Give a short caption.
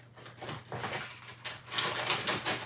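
Small clicks, taps and rustling of hands rummaging through craft supplies for circle dies.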